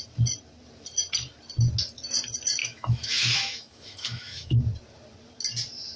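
Wooden rolling pin rolling poori dough on a marble rolling board (chakla), giving scattered dull knocks with light clicks and clinks. A short rustle about three seconds in as a rolled round is moved by hand.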